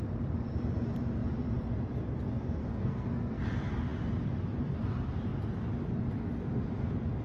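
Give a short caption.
CSX freight train cars rolling across a steel trestle bridge: a steady low rumble of wheels on rail and the ringing steel structure, with a few brief clatters along the way.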